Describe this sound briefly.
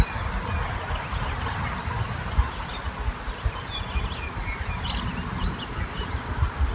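Songbirds singing.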